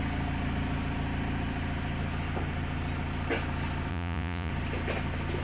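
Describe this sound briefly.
Ride-on street sweeper running steadily while its rotating side brush sweeps a concrete road: a constant low machine hum, with a few sharp clicks and ticks scattered through it.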